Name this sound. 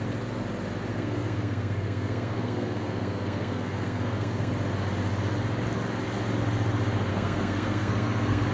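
engine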